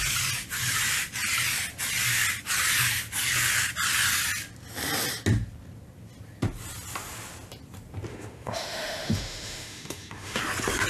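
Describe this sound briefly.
Cardboard trading-card boxes being slid and shuffled across a cloth-covered table.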